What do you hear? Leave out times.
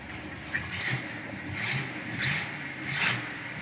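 Chevrolet 327 Turbo-Fire small-block V8, newly got running, revved by hand at the carburetor.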